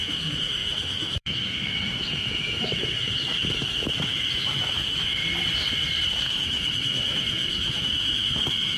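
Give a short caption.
Insects droning in a steady, high-pitched chorus.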